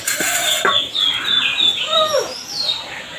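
Birds calling, a run of short high falling chirps and one lower falling call near the middle, over a few light clicks of cut dough pieces scraped off a board onto a steel plate.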